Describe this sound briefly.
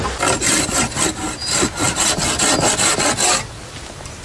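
A hand blade working a wooden log.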